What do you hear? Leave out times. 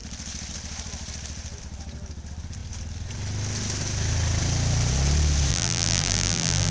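Off-road vehicle engines revving hard in deep mud, the pitch climbing and falling over and over.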